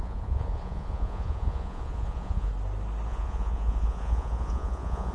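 Boat's outboard motor running steadily under way: an even low hum with water rushing past the hull.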